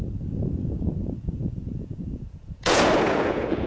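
A rifle shot about three seconds in: sudden and loud, its report dying away slowly over the following seconds. Before it there is a low rumbling noise.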